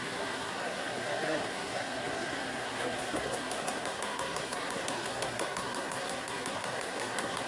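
A spice jar of dried parsley flakes being shaken over a pan, a quick run of light rattling clicks about six a second, starting about three seconds in. Under it, a steady fan-like hum.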